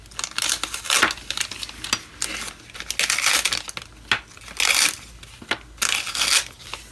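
Plastic sleeves of watercolor brush packets crinkling and tape tearing as the packets are peeled off a strip of tape, in short irregular bursts.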